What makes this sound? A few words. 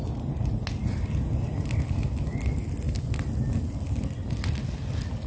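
campfire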